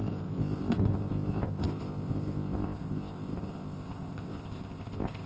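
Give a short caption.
Steady low rumble of wind buffeting and road vibration picked up by a handlebar-mounted GoPro Hero 2 on a moving bicycle, with a few faint clicks from bumps.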